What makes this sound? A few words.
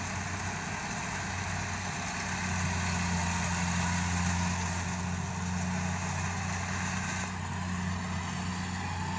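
combine harvester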